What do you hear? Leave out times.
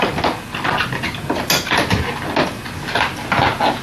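Irregular clicks, knocks and rustles of bicycle parts and wrapped bundles being shifted and pressed into a hard plastic suitcase, with a few sharper knocks standing out.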